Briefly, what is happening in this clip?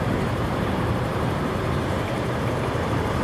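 Steady road traffic noise of passing cars and motorbikes, with no distinct single event.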